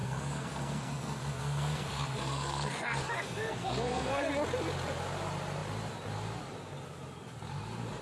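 Kubota M95 tractor's diesel engine running steadily under load as it turns through mud, getting a little quieter in the last few seconds as it moves away. A voice calls out briefly about three seconds in.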